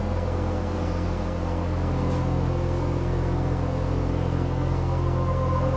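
A steady low hum, with a few faint held tones above it that change slowly, one starting about four and a half seconds in.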